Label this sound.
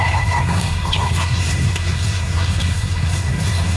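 puppy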